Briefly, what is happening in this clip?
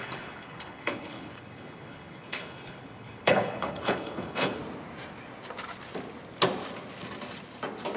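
Irregular metallic clicks and knocks as the clamp and domed lid of a dry-cleaning machine's filter tank are handled.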